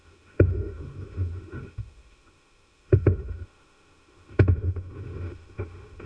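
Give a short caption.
Open-canoe paddle strokes: four strokes, each a sharp splash as the blade goes in.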